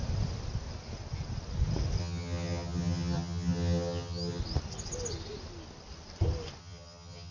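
Outdoor garden ambience: wind buffeting the microphone with low rumbles that die down, a bird chirping briefly about halfway through, and a single thump later on.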